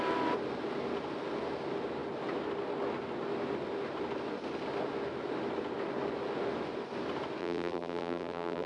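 Steady machinery drone and wind-and-sea noise on the open deck of a tug under tow, with a faint steady hum throughout. A high steady whine cuts off abruptly about half a second in.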